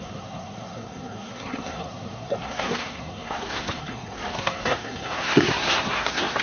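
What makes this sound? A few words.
water splashing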